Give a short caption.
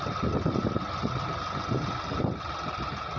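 Swaraj 735 FE tractor's three-cylinder diesel engine running hard under heavy load, pulling an overloaded sand trolley that is stuck in soft sand. It runs steadily throughout.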